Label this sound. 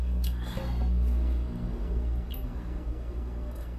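swallowing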